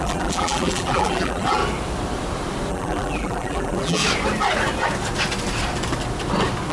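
A dog giving a few short barks, the loudest about three and a half seconds in, with weaker ones following. Light clicks and rustles come before them.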